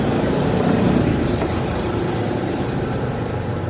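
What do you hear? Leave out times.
Road traffic going by: a steady rumble of vehicles that swells and fades several times.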